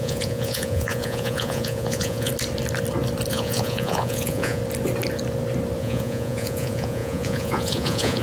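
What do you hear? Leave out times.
A cat eating chunky wet cat food from a ceramic bowl: faint, irregular small clicks and smacks of chewing, over a steady low hum.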